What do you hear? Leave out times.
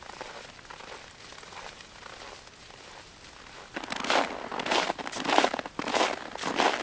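Footsteps crunching in packed snow, in several stretches of walking with quieter pauses between them.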